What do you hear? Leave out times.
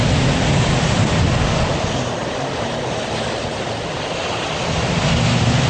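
Heavy storm surf breaking continuously on the shore, with wind buffeting the microphone.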